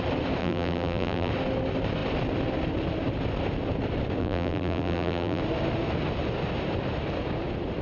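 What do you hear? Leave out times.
Porsche 997 GT2 race car at speed, heard from its hood: heavy wind rush over the engine note.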